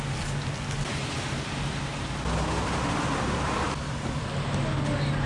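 Road traffic noise: a steady low engine hum, swelling louder as a vehicle passes about two seconds in.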